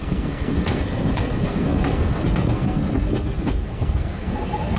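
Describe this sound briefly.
GWR 4500 class prairie tank engine 4555 passing close by.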